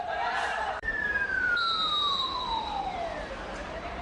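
Footballers shouting together in a team huddle. After a cut, a single long clear tone slides steadily downward in pitch for about two and a half seconds over background noise.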